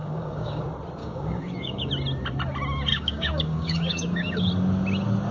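A huitlacoche, a Mexican thrasher, singing a quick run of varied phrases that starts about a second in and thins out near the end.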